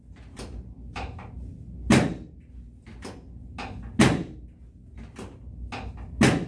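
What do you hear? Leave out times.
Chiropractic drop table's pelvic drop piece snapping down under the chiropractor's thrusts during a pelvic adjustment.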